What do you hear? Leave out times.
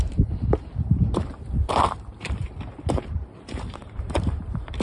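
Footsteps of a walker going down a rough path of stone slabs and loose gravel, each step a short scuff or crunch, at an uneven pace.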